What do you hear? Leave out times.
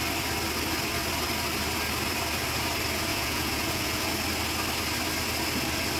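Homemade band sawmill running steadily as its blade rips lengthwise through a trembesi (rain tree) beam.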